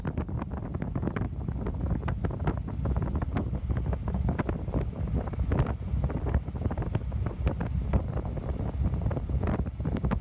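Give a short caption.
Wind buffeting the microphone over the steady road and engine rumble of a vehicle driving along a highway.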